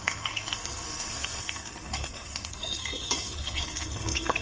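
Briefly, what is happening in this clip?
Battered cabbage and mushroom pieces deep-frying in oil in a stainless steel kadai: a steady sizzle, with a few light clicks of a metal slotted spoon against the pan.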